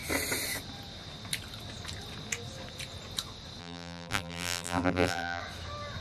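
Chickens clucking, with one loud, short squawk falling in pitch near the end, over small scattered clicks of eating.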